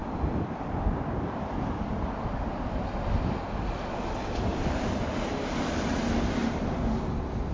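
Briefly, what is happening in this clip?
381 series electric train running past on the track and moving away.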